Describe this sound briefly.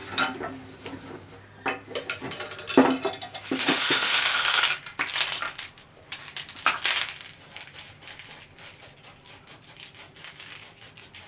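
Cloth rubbing over a metal motorcycle exhaust silencer on a wooden workbench, in irregular bursts, with the pipe clinking and knocking as it is handled and moved.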